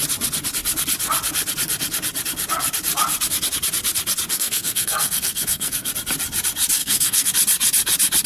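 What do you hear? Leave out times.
Fine sandpaper rubbed by hand in quick back-and-forth strokes over a carved wooden border, sanding back its dried colour.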